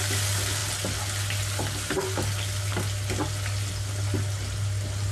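Chopped onions and green chillies sizzling in hot oil in a non-stick wok, stirred with a wooden spatula that scrapes and taps the pan now and then. The sizzle slowly dies down, over a steady low hum.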